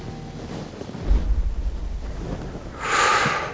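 A person blowing out a short, hissy breath near the end, after a low rumble about a second in.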